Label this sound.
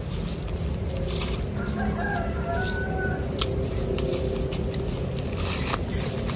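rooster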